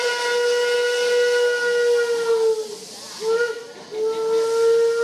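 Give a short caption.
Steam locomotive whistle blowing three long, steady blasts, each sagging slightly in pitch as it ends.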